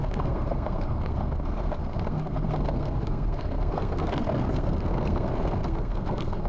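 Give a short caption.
Truck engine running under way, with clattering cab rattles over a steady drone.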